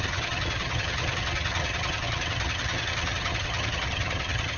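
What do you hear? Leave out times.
Narrowboat diesel engine running steadily at low revs, a constant low throb.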